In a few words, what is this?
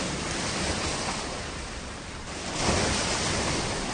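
ocean waves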